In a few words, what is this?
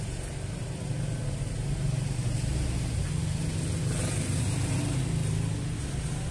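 vehicle horn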